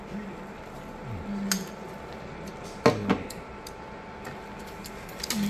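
Metal spoons and a ladle clinking and scraping against a stainless steel pot of fish stew, a few scattered clinks with one sharper knock a little past halfway.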